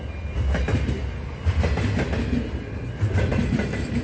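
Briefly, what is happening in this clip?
Container wagons of a long intermodal freight train passing close by at speed.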